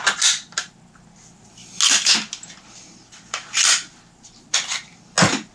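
Stoeger STR-9F 9mm semi-automatic pistol being worked by hand, its slide racked back and let go: a series of about seven sharp metallic clacks and clicks at uneven intervals.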